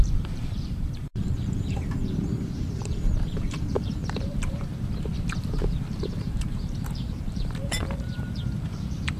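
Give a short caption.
Eating sounds: scattered light clicks of a metal spoon and chopsticks against a soup bowl, with chewing and slurping, over a steady low rumble.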